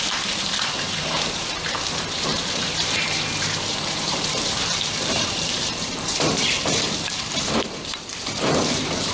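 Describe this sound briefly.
Water pouring and splashing over a soapy German Shepherd as she is washed by hand.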